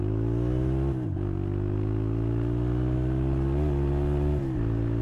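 Motorcycle engine through a cheap aftermarket silencer exhaust, accelerating through the gears: the pitch climbs, drops at an upshift about a second in, climbs again, and drops at a second upshift near the end, then holds steady.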